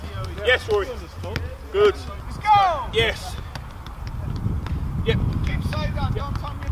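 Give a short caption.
A football being kicked and juggled on an artificial pitch: repeated sharp thuds of boot on ball, with short shouts and calls from players across the pitch.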